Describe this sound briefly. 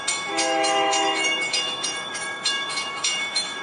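Metra commuter train's horn sounding a series of blasts.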